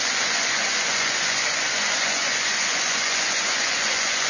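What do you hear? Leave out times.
Waterfall pouring into a pool: a steady, even rush of falling water, mostly high in pitch with little low rumble.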